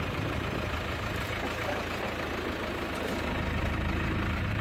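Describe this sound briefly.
Open safari game-drive vehicle's engine idling with a steady low rumble, a few faint clicks over it.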